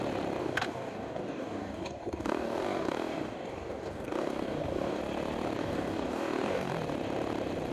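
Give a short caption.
Dirt bike engine running under load, its pitch rising and falling again and again as the throttle is opened and closed on a rough trail. Clatter from the bike runs underneath, with a few sharp knocks.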